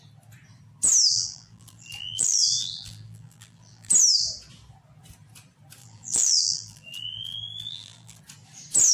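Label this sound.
white-eye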